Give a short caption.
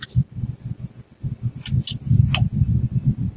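Computer mouse buttons clicking, about a dozen sharp clicks, some in quick pairs like double-clicks.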